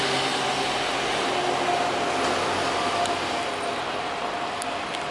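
Steady road traffic noise of trucks, vans and motorcycles passing on a busy multi-lane road, with a continuous engine hum and a faint steady whine.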